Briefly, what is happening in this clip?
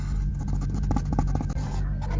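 Pencil scratching on paper in quick, irregular sketching strokes, over a steady low hum.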